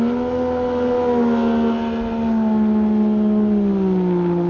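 Outboard motor of a small river boat running at speed, a steady droning note that slowly falls in pitch.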